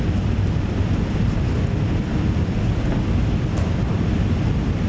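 Steady low rumble with hiss: constant room or recording background noise, with no distinct event.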